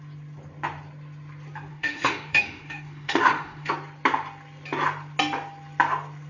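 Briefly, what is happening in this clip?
Metal spoon stirring and scraping against the inside of an aluminium pressure cooker while onions and spices fry in oil.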